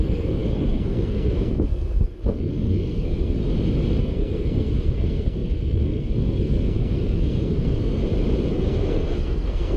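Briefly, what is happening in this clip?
Wind buffeting the microphone of a camera riding on a moving bicycle.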